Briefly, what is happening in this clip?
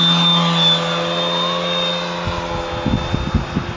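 Radio-controlled model airplane flying overhead: its motor and propeller give a steady drone with a high whine.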